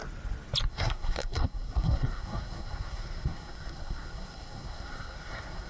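Wet fishing net being shaken and handled in water beside a boat: a quick run of sharp slaps and splashes about a second in, then a few dull knocks, over a steady low rumble.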